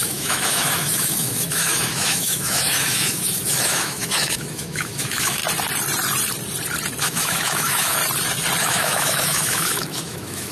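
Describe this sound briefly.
Hands crumbling clumps of sand-cement mix, the grit and fine gravel pouring and trickling down into a shallow puddle. It makes a continuous gritty hiss full of small crackles that swells and eases as each handful breaks up.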